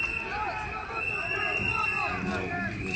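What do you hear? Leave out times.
Crowd of many voices shouting and calling over one another.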